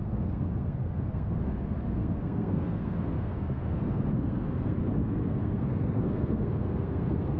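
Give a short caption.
A car driving along a suburban road: steady, low tyre and road noise with wind on the microphone.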